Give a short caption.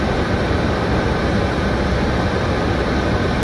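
Steady low rumble heard inside a car's cabin as it idles at a stop.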